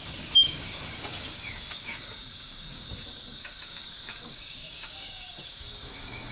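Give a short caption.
Forest ambience: a steady high buzz of insects.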